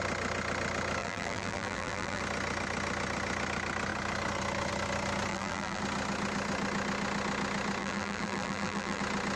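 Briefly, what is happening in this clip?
Skoda Octavia mk2's 1.9 TDI (BKC) four-cylinder unit-injector turbodiesel idling steadily with an even diesel clatter.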